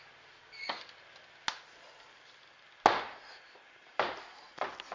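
A handful of sharp knocks and thumps at irregular spacing in a small room. The loudest comes about three seconds in and rings on briefly.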